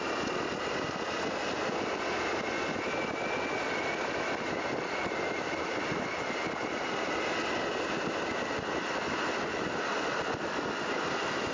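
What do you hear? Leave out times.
Honda Cross Cub 110's air-cooled single-cylinder engine running steadily on the move, with a thin steady whine above the engine noise.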